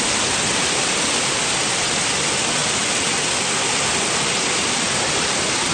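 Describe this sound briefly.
Iguazú Falls heard close up: a steady, loud rush of heavy falling water, more hiss than rumble.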